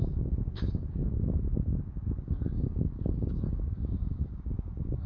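Wind buffeting the microphone: a steady low rumble, with one sharp click about half a second in.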